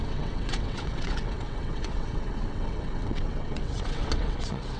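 Car engine and road noise heard from inside the cabin as the car drives, a steady low rumble with a few light clicks.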